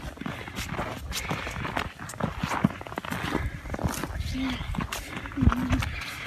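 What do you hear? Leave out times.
Footsteps crunching irregularly over a thin layer of snow on rocky, gravelly ground.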